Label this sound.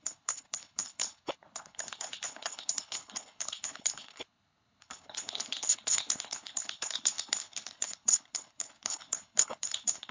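marbles in jar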